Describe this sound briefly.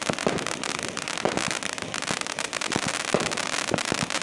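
Primed Pyrotechnics Krakatoa 500 g firework fountain burning: a steady rushing spray thick with fast crackling.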